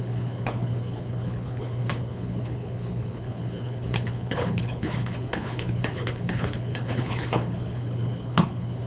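Two metal spatulas chopping, scraping and tapping on the frozen steel plate of a rolled-ice-cream pan as ice cream mix is worked and spread flat. The taps come irregularly, busiest in the middle, with one sharp knock near the end, over a steady low hum.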